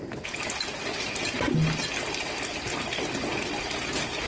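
Water running steadily for about four seconds, with a single knock about one and a half seconds in.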